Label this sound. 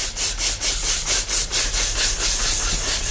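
rasping noise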